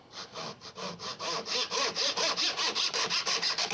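Fine-toothed hand saw cutting across a thin wooden strip, rapid short back-and-forth strokes, about five a second, starting about half a second in and stopping just before the end.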